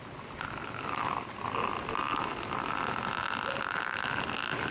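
Water dripping and splashing onto round lids and a concrete slab, in irregular drips starting about a second in.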